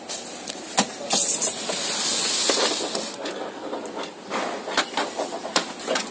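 Hands handling a printer's power cable and plastic casing: scattered light clicks and knocks, with a brief rustle about one and a half seconds in, over a steady faint hiss.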